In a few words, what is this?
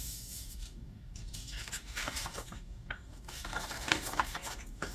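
paper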